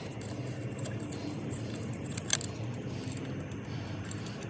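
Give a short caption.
A hex key and small metal washers being handled on engine-bay bolts: a few sharp metallic clicks.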